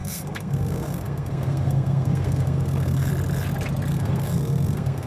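Fishing boat's engine running with a steady low hum, with wind and water hiss over it.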